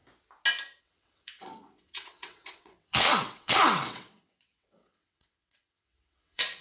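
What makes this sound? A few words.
impact wrench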